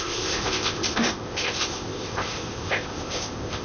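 Two knocks from large plastic toy robots being handled: a sharp one about a second in and a fainter one near three seconds, over a low steady hum.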